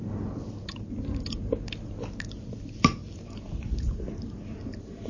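Close-up chewing of soft halim wheat porridge: wet mouth sounds with many small clicks. About three seconds in, one sharp clink of a metal spoon against the glass bowl.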